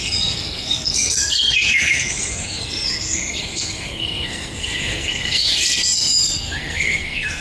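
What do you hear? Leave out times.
Birds chirping and singing faintly.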